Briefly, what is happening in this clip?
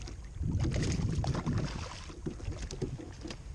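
Wind buffeting the microphone in a heavy low rumble, with splashing and a few sharp knocks as a hooked fish is pulled from the water beside a kayak and brought aboard.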